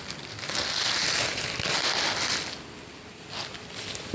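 Crunching and paper crinkling as fingers work through a heap of crisp singju salad on a paper sheet. There is a sharp crackle about two seconds in and a short knock near the end.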